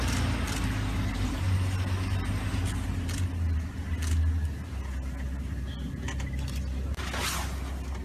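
Safari vehicle's engine running as it moves off out of the elephants' way, a steady low rumble that drops to a lower, quieter note about four and a half seconds in. A brief hiss comes about seven seconds in.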